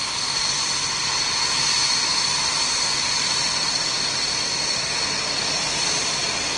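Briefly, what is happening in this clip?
Dassault Mirage 2000 fighters' SNECMA M53 turbofans running at low power on the ground while the jets taxi: a steady high-pitched turbine whine over a constant jet rush.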